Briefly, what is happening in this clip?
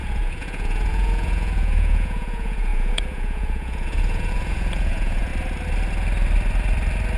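Go-kart motor running through laps, its pitch rising and falling as the kart speeds up and slows for the turns, over a steady low rumble from the moving kart.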